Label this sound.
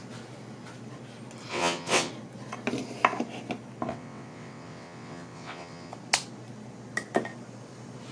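handling noise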